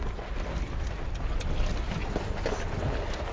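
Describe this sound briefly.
A vehicle driving over a rough gravel track: a low, steady rumble of engine and tyres with many scattered clicks and knocks from stones and rattles.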